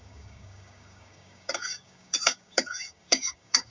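Metal spoon clinking against a ceramic bowl while stirring oats: a run of sharp clinks, about two a second, starting a little under two seconds in.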